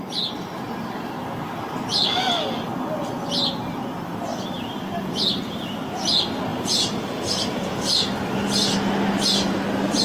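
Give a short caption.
House sparrows chirping at a nest box.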